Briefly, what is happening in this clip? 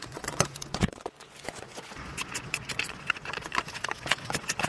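Hand-tool work in an engine bay: scattered clicks and knocks of tools against metal and plastic parts.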